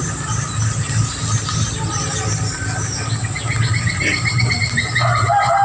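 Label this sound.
rooster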